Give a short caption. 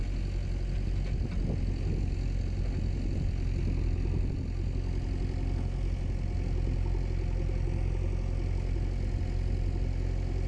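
Tractor engine running at a steady idle, a recorded engine sound laid over the toy footage.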